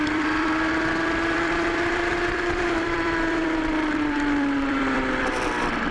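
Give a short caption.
2003 Yamaha R1's inline-four engine running hard on track, with wind noise.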